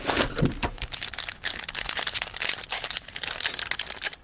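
Plastic wrapper of a trading-card pack crinkling as the pack is handled and opened, a rapid run of crackles from about a second in that stops shortly before the end.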